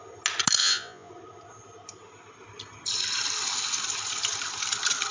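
A raw egg cracked against the rim of a nonstick frying pan: a sharp knock and crackle of shell. About two and a half seconds in, the egg drops into the hot oil and it starts sizzling steadily and loudly.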